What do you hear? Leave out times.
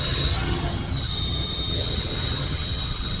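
Eachine E129 micro RC helicopter's motor running with a steady high-pitched whine.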